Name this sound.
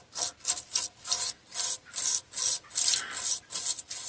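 wire brush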